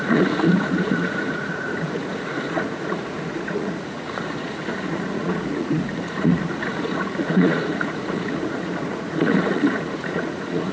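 Water rushing and splashing along the hull of a small single-handed sailing dinghy under way in choppy water, with several louder slaps and splashes as the bow meets waves.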